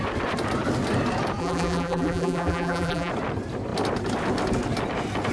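Vekoma mine train roller coaster running along its steel track: a steady rumble with a clatter of short knocks from the wheels, and wind on the microphone.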